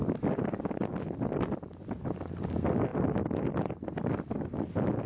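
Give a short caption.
Strong wind buffeting the microphone in gusts, over the W12 engine of a Bentley Continental GTC revving as the all-wheel-drive car slides through snow doing donuts.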